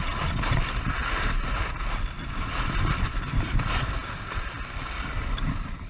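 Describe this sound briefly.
Skis scraping and chattering over rock-hard, overnight-frozen snow, with a few sharp knocks as they hit bumps and ridges.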